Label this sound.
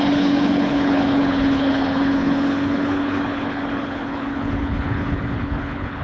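sports car engine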